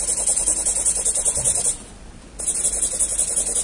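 Alpino Maxi felt-tip marker rubbing back and forth on paper in quick colouring strokes, a faint fast scratching. It stops for about half a second near the middle, then carries on.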